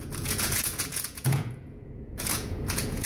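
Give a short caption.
A plastic 3x3 speedcube being turned very fast, a dense clatter of clicking turns in quick runs with brief pauses. Three low knocks stand out.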